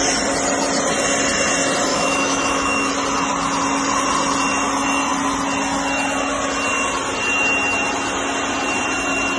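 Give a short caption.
OKP K8 robot vacuum cleaner running, a steady whir with a constant high-pitched tone over it.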